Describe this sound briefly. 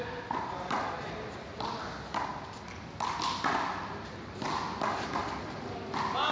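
Handball rally: a small rubber ball repeatedly smacking against a concrete wall and the ground in quick irregular strikes, with people's voices around the court.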